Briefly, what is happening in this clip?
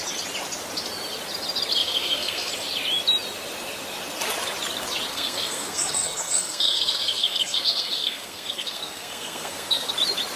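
Bird calls in runs of short, high, falling chirps over a steady hiss of wind and water, with a few sudden splashes as an osprey plunges into the water.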